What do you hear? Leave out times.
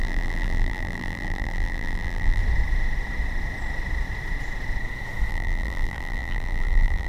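Steady, unbroken trilling of crickets in an evening chorus.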